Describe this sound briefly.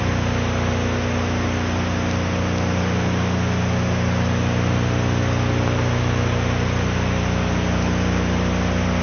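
Steady electrical hum with hiss.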